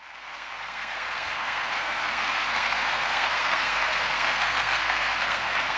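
Audience applauding, swelling over the first second or two and then holding steady.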